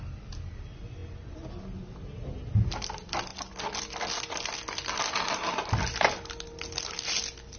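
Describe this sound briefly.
Clear plastic wrapping film crinkling and rustling as it is pulled off a hair trimmer, in two long spells with a short lull between.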